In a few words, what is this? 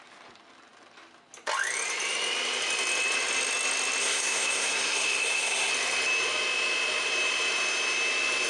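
hand mixer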